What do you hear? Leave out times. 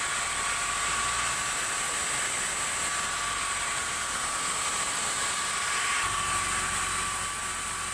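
Sawmill saw running steadily with a high, even whine, cutting black acacia logs.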